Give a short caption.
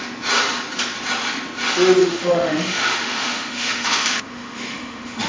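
Irregular metallic clinks, knocks and rubbing as a garage door extension spring and its steel safety cable are handled and fitted against the door's metal track.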